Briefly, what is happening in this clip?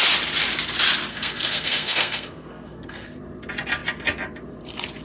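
Aluminium foil crinkling and rustling as slime is worked on it and the foil is pulled off a metal baking sheet.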